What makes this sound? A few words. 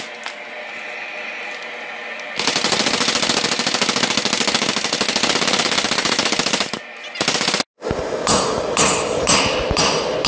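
hammer on anvil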